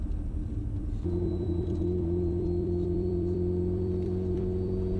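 Car engine running at steady revs. Its note steps up about a second in and then holds even.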